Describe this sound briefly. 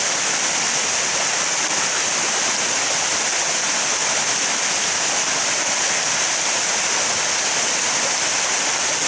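Water spilling over a low concrete sabo (erosion-control) dam and falling into the pool below: a steady, even rush of falling water.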